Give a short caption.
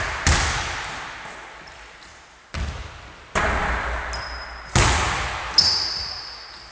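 Basketballs bouncing and thudding on a wooden gym floor, about a dozen irregular impacts, each one ringing on in the hall's echo, with a few short high sneaker squeaks in between.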